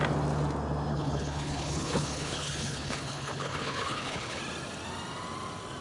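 Traxxas TRX-4 radio-controlled crawler's electric motor and gears whining as it drives on asphalt, the whine rising and falling in pitch. A steady low hum underneath stops about three and a half seconds in.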